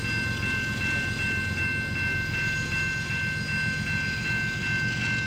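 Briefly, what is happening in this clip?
Double-stack intermodal freight train rolling past in a steady rumble with rapid wheel clicks.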